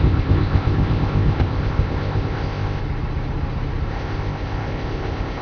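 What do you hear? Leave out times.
BMW E92 320i's freshly rebuilt four-cylinder petrol engine running just after it catches on its first start.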